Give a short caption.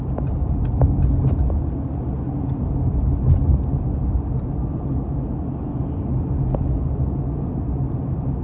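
Steady low rumble of a car's engine and road noise heard inside the cabin while driving.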